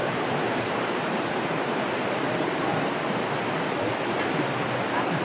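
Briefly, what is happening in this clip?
Shallow river rushing steadily over rocks through a riffle: a constant, even rush of water.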